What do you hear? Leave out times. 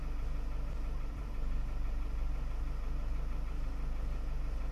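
Van engine idling steadily just after a start.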